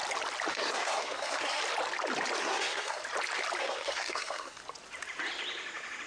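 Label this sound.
water, birds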